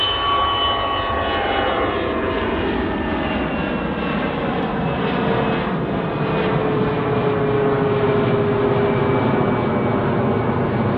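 Gulfstream IV business jet's Rolls-Royce Tay turbofans at takeoff power as it climbs out, a loud steady jet roar with whining tones that slowly fall in pitch as the aircraft passes.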